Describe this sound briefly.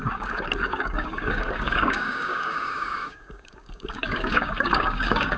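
Scuba diver's regulator exhaust bubbles heard underwater.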